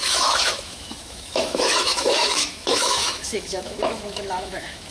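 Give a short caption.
Metal spoon or spatula stirring and scraping besan as it roasts in ghee in a kadhai, in irregular bursts of strokes, with the ghee sizzling.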